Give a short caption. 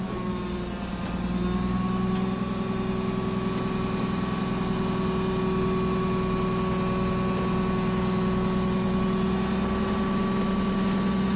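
Mack MR garbage truck's diesel engine running at raised revs while the McNeilus front-loader forks lift a dumpster.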